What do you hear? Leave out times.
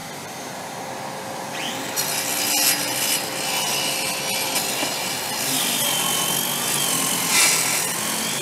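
Parkside cordless circular saw, running on a 4Ah battery, cutting through a wooden beam with a dust-extractor hose attached. After a longer cut.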